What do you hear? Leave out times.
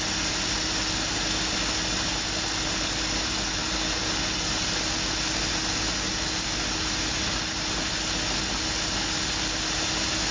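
Small electric blower running steadily, drawing air through the freshly lit wood gasifier and pushing smoke out of its flare tube: a constant rushing hiss over a steady hum.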